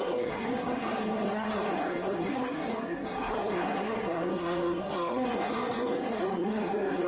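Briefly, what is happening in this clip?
A ring of church tower bells being change-rung, the bells striking one after another in a steady, unbroken rhythm, heard from the ringing chamber below them.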